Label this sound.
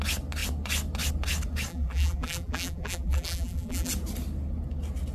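nail file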